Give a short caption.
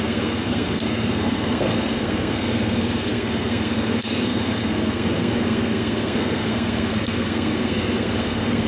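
Steady hum of a running fan.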